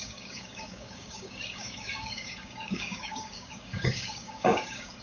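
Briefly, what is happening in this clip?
Fried tofu and potatoes being stirred in a frying pan with a wooden spoon. There is a faint sizzle, with a few sharp knocks of the spoon against the pan.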